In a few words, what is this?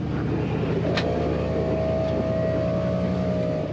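engine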